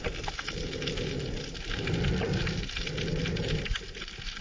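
Underwater sound through an action-camera housing as a freediver swims down: a low, muffled water whoosh that swells about once a second, with scattered sharp crackles throughout.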